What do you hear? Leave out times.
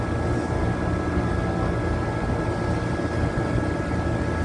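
Central air conditioner condensing unit with its condenser fan motor running steadily, a low hum with a faint steady high whine over it. The compressor stays off and draws no current, the no-cooling fault on this unit.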